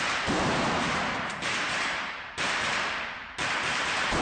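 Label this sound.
shotgun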